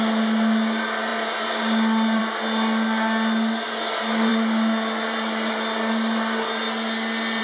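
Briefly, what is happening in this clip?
Electric random-orbit palm sander running steadily, with small swells in level as it is worked over the panel, wet-sanding a polyurethane finish with 500-grit wet/dry paper and paint thinner to cut it down to a satin sheen.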